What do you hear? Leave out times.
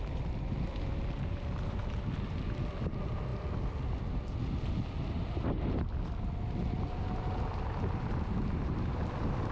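Wind noise on a chest-mounted action camera's microphone as a mountain bike gathers speed down a wet asphalt road, with tyre hiss on the wet surface.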